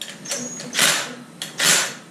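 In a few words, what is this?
impact driver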